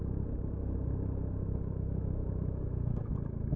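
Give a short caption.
Kawasaki Dominar 400 UG single-cylinder engine through its stock exhaust, heard from the rider's seat while riding. The revs climb and drop several times.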